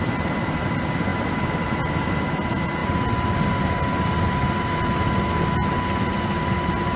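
Jet engines running on an aircraft carrier's flight deck: a steady rushing noise with a thin, steady high whine.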